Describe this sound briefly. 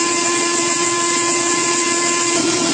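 Factory processing machinery running steadily, a dense whir with a constant hum from its electric motors.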